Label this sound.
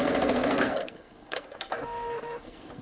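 sewing machine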